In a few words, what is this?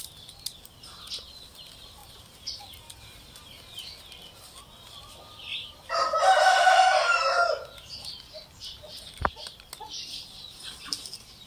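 rooster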